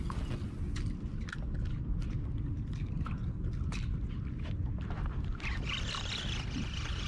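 Water lapping against a kayak hull over a steady low rumble, with scattered small ticks and splashes and a short hiss of water about five and a half seconds in.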